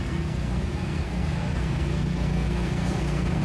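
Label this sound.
road traffic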